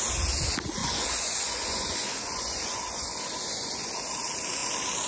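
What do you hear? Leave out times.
Chapin hose-end sprayer spraying a water-and-fertilizer mix onto grass: a steady hiss.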